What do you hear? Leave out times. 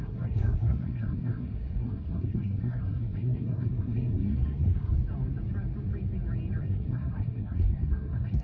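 Steady low rumble of a car's engine and tyres on a wet road, heard from inside the cabin, with talk going on quietly underneath.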